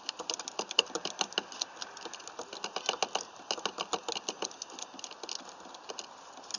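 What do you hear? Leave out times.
Small birds, a blue tit and great tits, pecking at a mesh feeder and clambering on its perches: a continuous run of quick, irregular taps and scratches.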